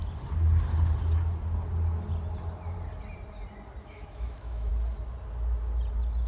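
Wind rumbling on the microphone outdoors, with a few short bird chirps.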